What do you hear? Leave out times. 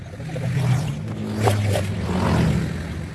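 A motor hums low and steadily, swelling and easing, with a few sharp knocks and scrapes of rubble stone and mortar buckets being handled.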